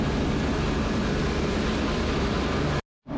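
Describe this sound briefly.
Jet ski engine running at steady high revs under way, over a constant rush of water and wind noise.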